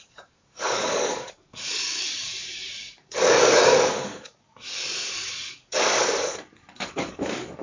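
A person blowing up a balloon by mouth: about five hard breaths, each lasting around a second, with short pauses between them.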